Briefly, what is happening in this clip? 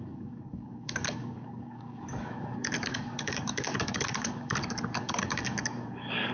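Typing on a computer keyboard.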